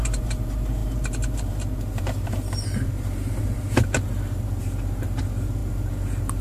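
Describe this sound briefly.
Scattered soft clicks of a BMW iDrive controller knob being turned and pressed as the dashboard screen's menus change, over a steady low hum in the car's cabin.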